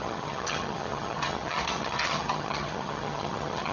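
A handful of sharp clicks and light knocks at uneven intervals as the metal beaters are pushed into an electric hand mixer and the mixer is handled, over a low steady hum.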